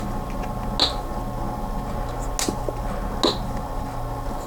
Sound effects > Objects / House appliances
A sour slurper bottle opening and closing.